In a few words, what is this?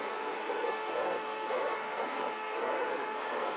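RC plane motor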